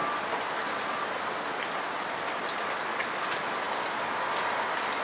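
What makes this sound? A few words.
rain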